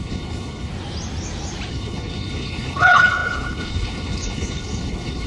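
Indian peacock giving one loud call about halfway through: a quick rise and fall, then a briefly held note.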